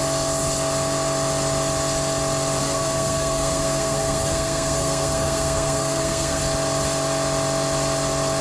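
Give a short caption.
Bormann Pro BPW 5000 electric pressure washer running and spraying: a steady motor-and-pump hum with a constant hiss.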